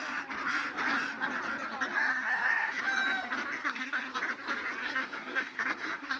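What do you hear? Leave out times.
A large flock of domestic ducks quacking continuously: a dense, steady chatter of many overlapping calls.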